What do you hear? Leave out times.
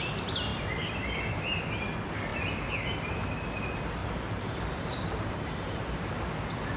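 Mountain stream rushing over rocks in a steady whitewater noise.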